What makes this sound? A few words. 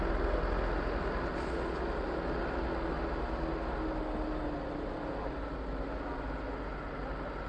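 bus engine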